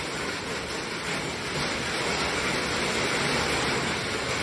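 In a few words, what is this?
rain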